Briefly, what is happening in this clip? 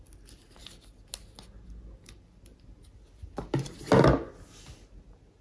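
Crinkling of a small clear plastic bag holding a small metal part.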